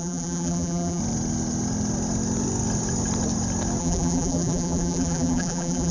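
Motorcycle engine running steadily under way on a rough dirt road, a constant drone with no change in speed.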